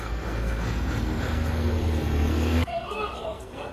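Street traffic with motor scooters passing close, a low engine drone growing louder, cut off suddenly about three seconds in. After the cut, voices and chatter in a covered market hall.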